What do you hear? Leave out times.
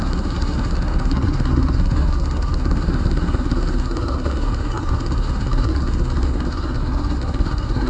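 Fishing boat's engine running steadily, driving the outrigger boat through choppy water.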